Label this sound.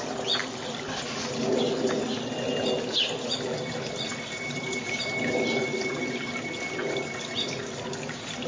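bird chirps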